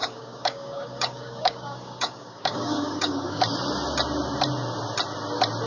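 Fairground pipe organ idling between tunes: its mechanism ticks about three times a second, and a low steady hum comes in about two seconds in.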